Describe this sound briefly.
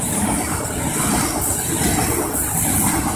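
Freight train of coal hopper wagons rolling past close by: a steady, loud rumble of steel wheels on the rails with a repeating clatter.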